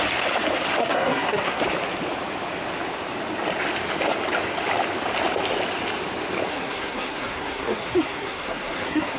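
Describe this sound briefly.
Water splashing and sloshing as a puppy wades and paddles through shallow river water.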